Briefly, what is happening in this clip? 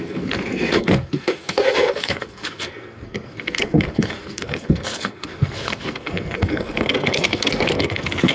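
Old caravan window trim strip being pulled by hand out of its channel in the window frame, making many irregular clicks, crackles and rustles.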